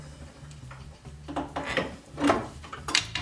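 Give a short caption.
Steel pry bar and new cast-steel drop spindle clanking and knocking against the suspension as the spindle is levered onto the ball joint studs: a handful of sharp metallic knocks at uneven intervals, with a few scrapes between them.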